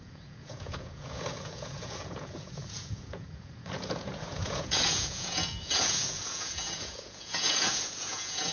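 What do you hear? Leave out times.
Dry hay crackling and rustling with sharp crunches as it is stamped down with a boot and pressed by hand into a plastic compost bin.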